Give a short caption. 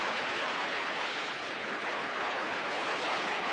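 Loud, steady wind rush buffeting the microphone of a land yacht sailing at speed.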